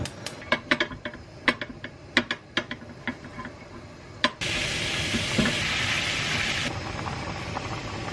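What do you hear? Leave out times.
Chopsticks and a wooden spoon clicking and scraping against a square nonstick frying pan as greens are stir-fried.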